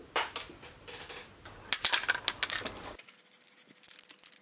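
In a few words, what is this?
spray can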